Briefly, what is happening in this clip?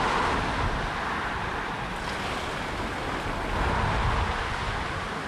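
Strong storm wind rushing steadily through trees, with gusts buffeting the microphone in a low, uneven rumble.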